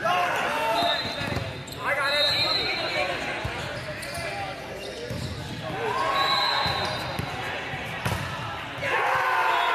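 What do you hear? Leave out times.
Indoor volleyball game in a gym hall: players calling out and spectators talking, thuds of the ball being hit and bouncing, and short high sneaker squeaks on the court floor, all echoing in the hall.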